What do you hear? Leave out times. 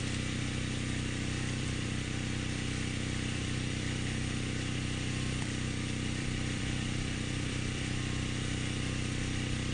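A small engine running steadily at constant speed, an unchanging drone.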